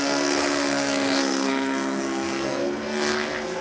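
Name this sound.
model airplane engine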